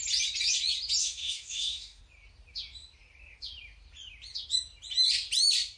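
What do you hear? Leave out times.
Brown-eared bulbuls and other small songbirds calling: short chirps throughout, with several louder bursts of excited calling.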